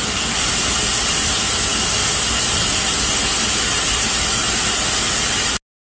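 Steady high-pitched background hiss with no other events, dropping to dead silence for about half a second near the end before a quieter room tone starts.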